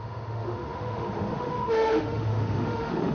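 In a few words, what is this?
train horn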